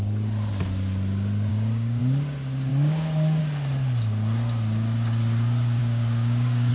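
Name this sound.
engine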